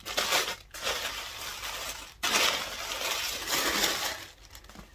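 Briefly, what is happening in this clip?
Tissue paper rustling and crinkling in several bursts as it is pulled off and away from a fabric dust bag.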